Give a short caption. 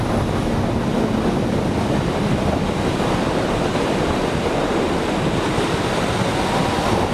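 Loud, steady wind rushing over the microphone as a Honda CBR600F3 sport bike is ridden, with the bike's inline-four engine faintly audible beneath it.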